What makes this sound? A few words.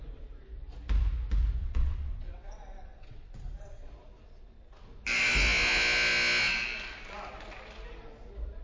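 scoreboard horn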